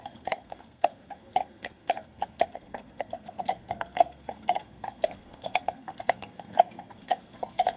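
Shod hooves of a pair of Friesian horses walking on tarmac: a steady, uneven clip-clop of several hoof strikes a second, the two horses' footfalls overlapping.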